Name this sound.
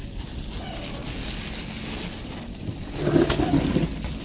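plastic gloves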